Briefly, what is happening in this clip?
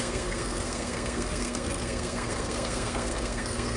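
Steady rushing noise like running water, with a faint steady hum underneath.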